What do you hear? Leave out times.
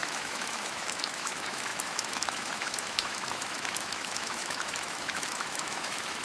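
Heavy rain falling steadily: a dense, even hiss with many sharp ticks of single drops striking close by.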